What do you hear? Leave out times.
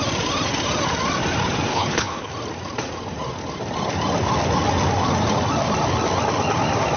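A bamboo train (norry) running along the rails: its small petrol engine runs steadily under a loud rumble and rush of noise.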